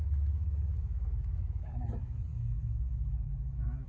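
Massey Ferguson 3065 tractor's diesel engine idling with a steady low rumble.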